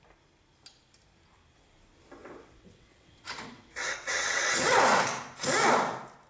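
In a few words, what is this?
impact wrench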